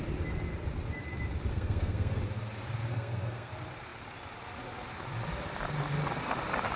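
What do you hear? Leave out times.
Vehicle engines running at low speed in street traffic.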